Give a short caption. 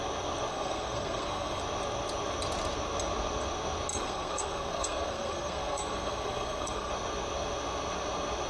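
Steady hiss of an oxy-fuel bench torch flame, broken by about a dozen short, sharp ticks scattered through it as the hot glass is worked in the flame.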